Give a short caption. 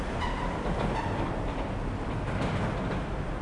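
A vehicle passing along the street.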